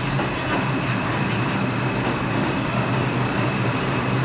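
New York City subway train pulling into an underground station, its cars running past the platform with a steady, loud rumble of wheels on rail.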